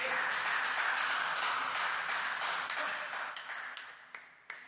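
Spectators applauding the end of a table tennis rally, starting suddenly and dying away after about four seconds. A couple of sharp taps follow near the end.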